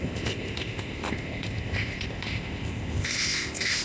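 Small plastic diamond-painting drills poured into a plastic tray, a brief rattle about three seconds in. Faint clicks of the tray and pot being handled come before it.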